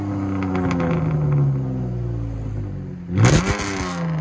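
Exhaust of a 2014 Dodge Charger's 3.6-litre V6 with a true dual exhaust and Dynomax Race Bullet resonators, free-revving. The revs fall slowly from a blip, one more quick throttle blip comes about three seconds in, and the revs fall away again.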